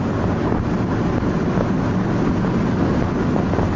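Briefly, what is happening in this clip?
Steady road noise inside a moving car's cabin: the engine's low hum and tyre rumble, with no change in pace.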